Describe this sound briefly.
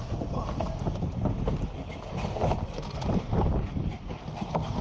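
Wind buffeting the microphone of a camera mounted on a surf boat being rowed through open ocean, with water rushing and splashing against the hull in irregular bursts.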